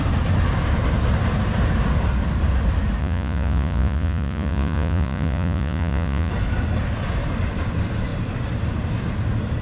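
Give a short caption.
Double-stack intermodal freight train rolling past: a steady low rumble and rattle of well-car wheels on the rail.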